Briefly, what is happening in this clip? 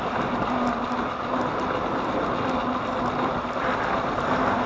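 Steady wind and road noise of riding a bicycle on the road.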